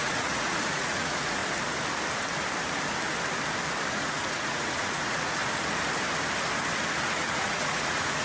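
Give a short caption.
Heavy rain pouring steadily.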